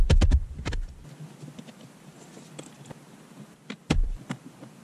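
A quick run of small clicks in the first second, then quiet with a couple of single clicks and a low knock near the end: a hand tool and plastic dash parts being handled while fitting 10 mm bolts into the dash.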